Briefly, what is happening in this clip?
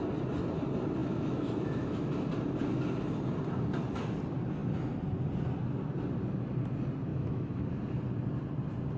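New York City subway 4 train running at speed through a tunnel, heard from inside the car: a steady loud rumble of wheels on rails with a faint high wheel squeal over it.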